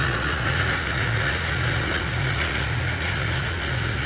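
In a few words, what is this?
engine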